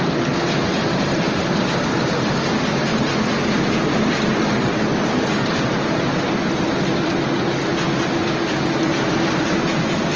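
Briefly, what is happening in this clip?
Palm kernel oil mill machinery running.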